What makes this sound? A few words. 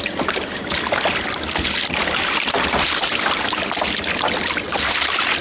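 water on kayak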